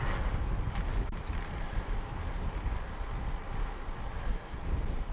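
Steady wind noise on a helmet-mounted action camera's microphone while cycling into a headwind, with street traffic underneath.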